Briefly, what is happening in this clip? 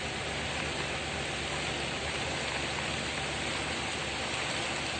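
Heavy downpour heard from inside a moving bus: a steady rush of rain and road spray, with a low engine hum underneath.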